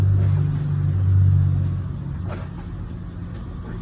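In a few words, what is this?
gate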